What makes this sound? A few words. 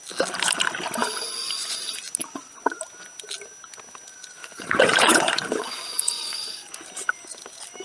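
scuba bubbles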